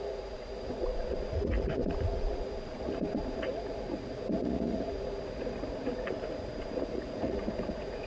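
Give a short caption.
Underwater sound in a gravel-bottomed river.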